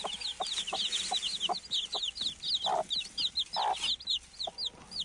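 Newly hatched chicks peeping in quick, high, falling chirps under a broody hen, who clucks low and short about every half second, with two louder clucks past the middle.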